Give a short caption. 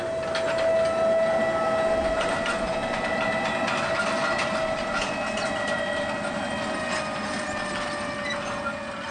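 Case IH Quadtrac tractor running under load while pulling a 47-row Case IH 2160 Early Riser corn planter.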